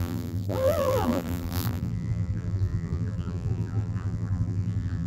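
A dog whines once, a short call that rises and then falls in pitch, over a faint low steady hum.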